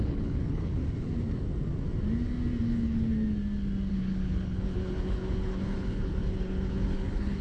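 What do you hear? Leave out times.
Suzuki GSX-R600 inline-four sportbike engine and exhaust under way.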